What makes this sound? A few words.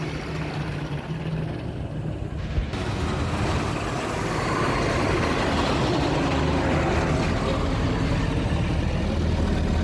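truck engine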